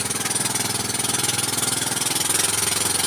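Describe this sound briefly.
Engine of a motorized outrigger boat (bangka) running steadily under way, a loud unbroken drone.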